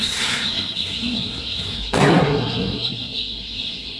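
A large flock of young chicks peeping together in a dense, continuous chorus. One sharp thump cuts in a little past halfway.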